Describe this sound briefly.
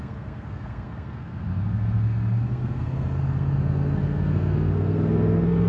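Fire engine siren on a slow wail.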